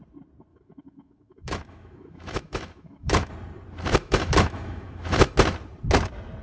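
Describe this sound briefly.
Loud, irregular banging and knocking.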